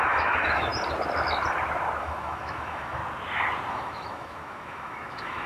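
A broad rushing noise that fades away over a few seconds, with small birds chirping now and then above it.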